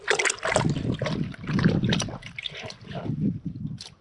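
Water sloshing and trickling in a bucket as gloved hands stir and scrub finds in it.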